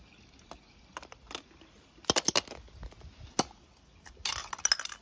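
Plastic and die-cast toy cars knocking and clattering as they are handled: scattered sharp clicks, a quick cluster of knocks about two seconds in, one louder knock a second later, and a short rattling clatter near the end.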